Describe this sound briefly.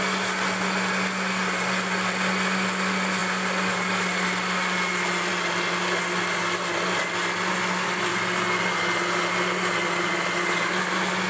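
Countertop blender running steadily, grinding raw rice grains in milk, with a steady motor hum and whine.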